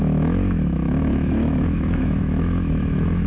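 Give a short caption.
Dirt bike engine being ridden hard at high revs, its pitch rising and falling with throttle and gear changes.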